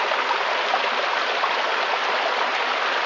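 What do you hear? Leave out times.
Small forest stream running over rocks and a little waterfall: a steady, even rush of water that does not change.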